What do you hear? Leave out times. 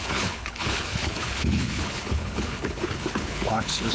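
Plastic garbage bags rustling and crinkling as hands rummage through them, with papers shuffling and scattered sharp knocks.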